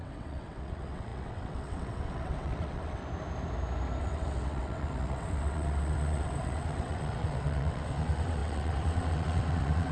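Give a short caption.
Diesel freight locomotives in a rail yard. First a BNSF GE C44-9W (Dash 9) locomotive runs past close by with a loud, steady rumble. After a sudden break, Norfolk Southern diesel locomotives approach, their engine sound building steadily, with a high whine rising in pitch.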